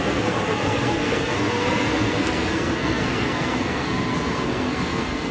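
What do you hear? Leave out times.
X'trapolis electric multiple-unit train pulling away from the platform.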